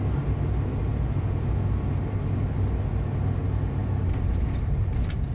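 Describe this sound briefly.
Steady low drone of an ATR 72-500's twin turboprop engines and propellers heard inside the cockpit on final approach.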